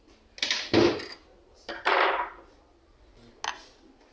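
Open metal computer tower case being handled and turned on a table: a heavy thunk about a second in, a second scraping knock shortly after, and a light click near the end.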